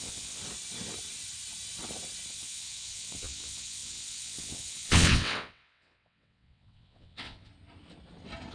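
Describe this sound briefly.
Compressed air hissing steadily.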